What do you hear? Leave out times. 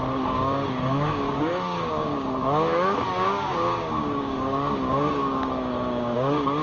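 800 cc two-stroke snowmobile engine under way, revving up and down over and over as the throttle is worked.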